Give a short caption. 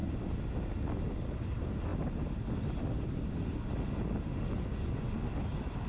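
Lucerne–Engelberg Express electric train running steadily along the track, heard from on board as a constant low rumble of wheels and carriage.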